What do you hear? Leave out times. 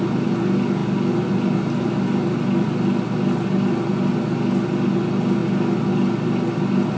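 Steady mechanical hum of a running fan or small motor.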